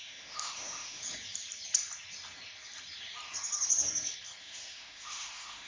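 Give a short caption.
Small birds chirping and twittering faintly in the background.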